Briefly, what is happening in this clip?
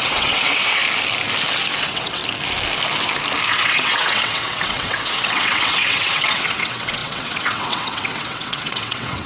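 Whole fish deep-frying in a pan of hot oil.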